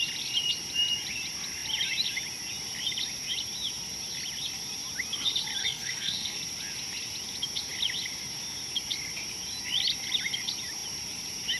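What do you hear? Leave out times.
Natural outdoor ambience: many short bird chirps and calls, coming thick and fast, over a steady high-pitched insect drone.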